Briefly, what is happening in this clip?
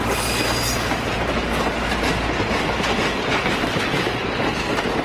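Passenger cars of an excursion train rolling slowly past, their steel wheels clicking over rail joints.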